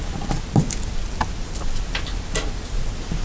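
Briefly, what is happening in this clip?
Pen on paper: a few scattered ticks and light scratches as the nib touches down and writes.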